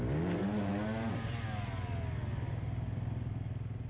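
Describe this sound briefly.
Dirt bike engine running with a steady low drone, revving up and down in repeated bursts.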